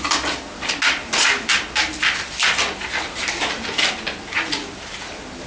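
German shepherd breathing and moving as it picks up a banknote from the floor and carries it. A string of short noisy sounds, two or three a second, thins out near the end.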